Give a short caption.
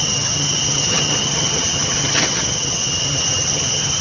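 Steady chorus of insects, several high continuous trills at different pitches sounding together and swelling slightly in level.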